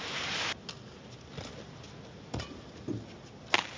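Sharp cracks of badminton rackets striking a shuttlecock: a faint one, then one nearer and a louder one near the end. A short burst of crowd noise opens the sound and stops abruptly within the first second.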